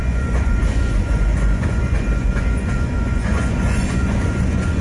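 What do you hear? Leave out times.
Freight train cars rolling past at close range: a steady deep rumble of steel wheels on rail, with scattered sharp clicks and a faint high wheel squeal at times.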